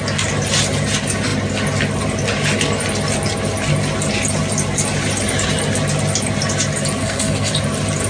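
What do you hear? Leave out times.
Shower water running in a bathtub: a steady low hum, with a few drips and small splashes now and then.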